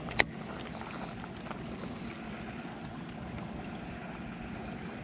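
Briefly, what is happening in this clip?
Steady outdoor rushing noise from open air and water.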